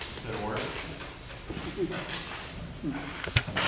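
Indistinct voices talking off-microphone, with a single sharp knock about three and a half seconds in.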